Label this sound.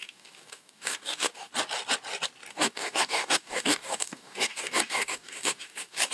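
hand saw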